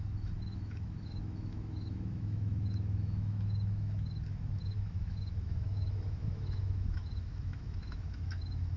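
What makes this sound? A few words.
insect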